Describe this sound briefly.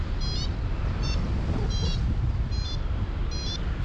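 Wind rushing over the microphone in flight.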